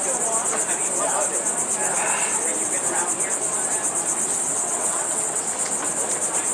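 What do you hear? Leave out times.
Insect chorus outdoors in summer greenery: a steady, high-pitched buzzing that runs on without a break, with faint voices in the background.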